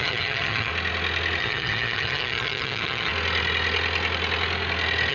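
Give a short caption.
Powertrac Euro 55 tractor's diesel engine running steadily as it drives a rotavator through flooded paddy mud.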